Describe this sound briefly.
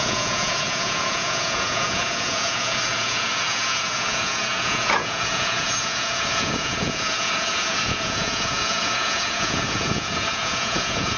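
Steam hissing steadily from LNER Peppercorn A1 steam locomotive 60163 Tornado.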